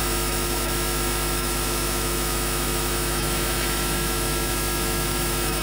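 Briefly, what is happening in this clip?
Steady electrical mains hum with a faint hiss beneath it, picked up by the recording setup.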